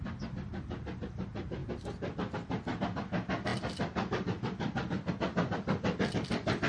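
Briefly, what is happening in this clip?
BR Standard Class 7 'Britannia' Pacific steam locomotive No. 70000 working hard with a train: a fast, even beat of exhaust from the chimney, growing steadily louder as it approaches and comes close.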